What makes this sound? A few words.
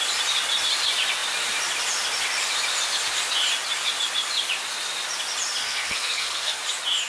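birds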